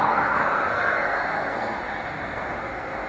Aleja Piastow, Szczecin, Poland
Tram, bus and passing cars.
24 September 2010, ~23:00